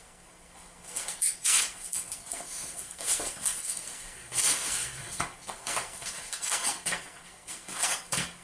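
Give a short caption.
Upper Deck Trilogy hockey card box being opened and its packs handled and torn open by hand: irregular rustling, crinkling and clicking of wrappers and card stock.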